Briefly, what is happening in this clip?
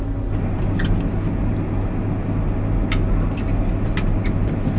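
Cooking work in a small food-truck kitchen: a few light clicks and clinks of utensils and containers being handled, over a steady low machine hum.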